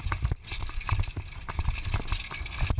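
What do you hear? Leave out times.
Mountain bike ridden fast down a rough dirt and rock downhill trail, recorded by a GoPro on the rider: a steady deep rumble and the rattle of the bike over the bumps, rising and falling in loudness, with a few sharp knocks.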